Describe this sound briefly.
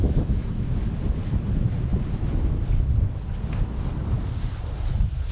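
Wind buffeting the camera microphone in a steady low rumble, over the rush and wash of water around a moving sailing trimaran's hulls.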